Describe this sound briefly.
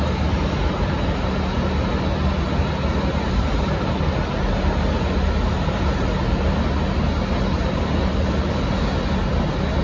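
Diesel locomotive engine idling, a steady low hum with no change in pitch.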